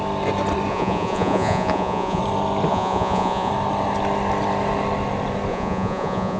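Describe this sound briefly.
Motorboat engine running steadily at one pitch, a constant hum over water and wind noise.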